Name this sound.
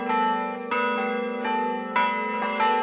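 church bell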